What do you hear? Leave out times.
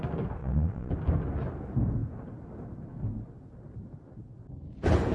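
Thunder.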